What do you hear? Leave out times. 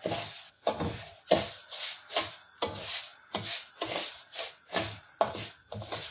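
Flat metal spatula scraping and stirring sugar in a metal pot in quick repeated strokes.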